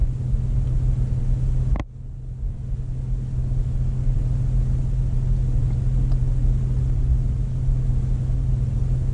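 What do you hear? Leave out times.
A car engine idling, heard from inside the cabin as a steady low hum.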